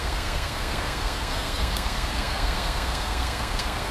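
Wind buffeting the microphone: a steady rushing hiss with an unsteady low rumble.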